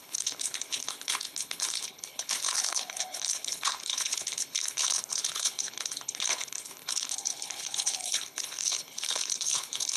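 Thin plastic snack wrapper crinkling and crackling in the hands as its crimped seal is pulled and worked open, a dense run of sharp crackles.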